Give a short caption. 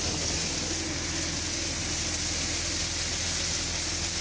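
Balwan tractor-driven thresher running at work, the tractor's diesel engine and the threshing drum making one constant low drone with a steady hiss above it.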